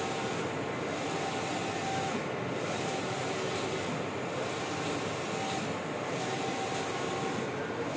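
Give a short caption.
Large-format inkjet printer printing on adhesive vinyl.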